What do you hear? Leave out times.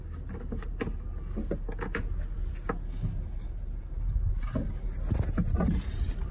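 Scattered clicks, taps and knocks of a gloved hand and tools working among metal and plastic parts in a car's engine bay, over a low rumble.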